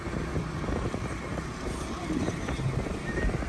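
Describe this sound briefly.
Street traffic heard from a moving car: a steady road and engine rumble, with motorcycles running close alongside.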